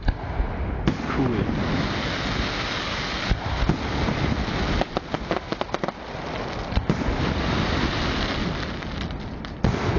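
Aerial fireworks bursting and banging over a continuous noisy background, with a quick run of sharp cracks about four and a half to five and a half seconds in and one loud bang near the end.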